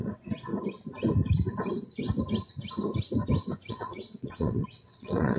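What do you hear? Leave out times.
Domestic chickens clucking.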